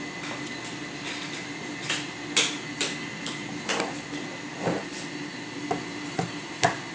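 Hands handling soft bread dough from a plastic-wrapped bowl: scattered light clicks, crinkles and a few soft knocks on the counter, irregular and growing more frequent from about one and a half seconds in, over a faint steady hum.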